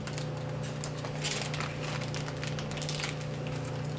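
Foil and paper MRE ration packaging being handled: a few short crinkling rustles over a steady low hum.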